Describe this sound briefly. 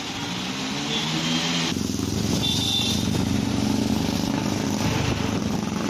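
Busy city street traffic: motorbike and car engines running and rising in pitch as vehicles pull away, with a few horn toots.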